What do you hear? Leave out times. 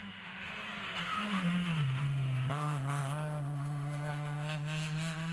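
Rally car engine under hard throttle, growing louder.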